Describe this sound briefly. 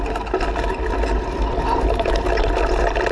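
Mountain bike ridden fast down a dirt trail, heard from a camera on the rider: continuous wind rumble on the microphone, tyre noise on the dirt, and constant rattling clicks from the bike and camera mount over the bumps.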